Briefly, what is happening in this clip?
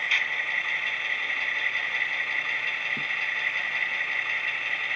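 HO scale model diesel locomotive running slowly along the track with a steady, high hum.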